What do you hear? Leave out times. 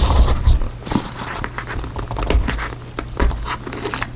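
The wrapping of a sealed football trading-card box being torn open and crinkled by hand, in scattered small crackles and clicks.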